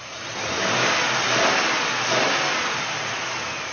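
Off-road 4x4 pickup truck's engine revving under load as it climbs a muddy track, growing louder over the first second, peaking twice in the middle, then easing off.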